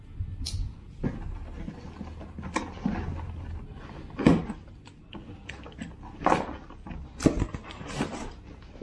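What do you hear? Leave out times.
Plastic bag and cardboard packaging being handled and pulled off a durian.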